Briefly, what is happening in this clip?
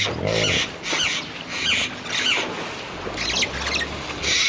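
A crowded pod of hippos in a river: repeated short splashes and sprays of water come in clusters.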